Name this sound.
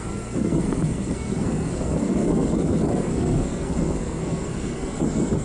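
vehicle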